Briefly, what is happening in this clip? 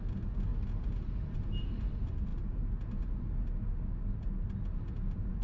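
A car driving in slow town traffic: a steady low rumble of engine and road noise, with faint light ticks over it.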